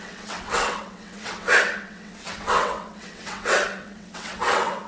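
A woman breathing out hard in short, forceful puffs, about one a second, in time with a hopping knee-raise exercise. A faint steady low hum runs underneath.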